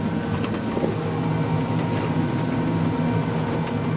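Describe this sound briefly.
Crop sprayer's engine running steadily under load, a constant low drone with a faint steady whine above it, heard from the operator's cab while spraying.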